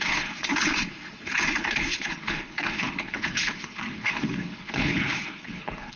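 A rapid, irregular clatter of knocks and thumps: slapstick commotion of hurried footsteps and people bumping into things. There is a heavier thump about four and a half seconds in, and the noise dies down near the end.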